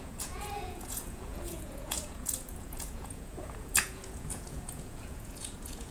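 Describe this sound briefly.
A person chewing and biting mouthfuls of egg fried rice and chicken close to the microphone. Scattered short sharp clicks run through the chewing.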